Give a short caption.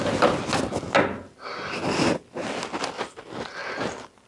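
Handling and movement noise from someone working under a truck: irregular rustling, scraping and knocking, with a few sharp clicks early on.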